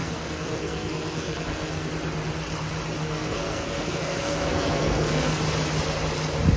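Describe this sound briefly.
A motor engine drones steadily.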